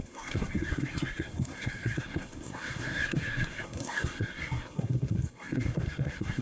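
Spinning reel being cranked in several bursts to wind in a hooked fish, its gears whirring over dense, irregular rattling knocks.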